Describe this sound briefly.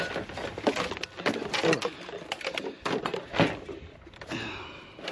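Irregular knocks and clatter of hard household junk being shifted by hand: a painted wooden chair moved aside and a heap of cans, plastic and metal parts rummaged through.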